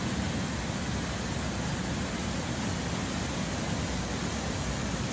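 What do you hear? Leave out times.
White water pouring down a rocky river fall, a steady loud rush.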